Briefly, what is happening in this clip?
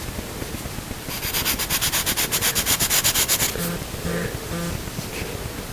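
Graphite pencil sketching on lined notebook paper: faint scratching strokes.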